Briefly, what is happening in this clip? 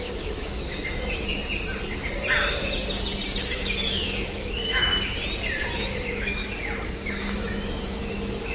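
Many birds calling over one another in a continuous chorus of short, downward-sweeping calls and chatter, with a low steady hum beneath.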